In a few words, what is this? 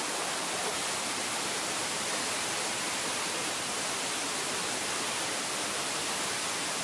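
waterfall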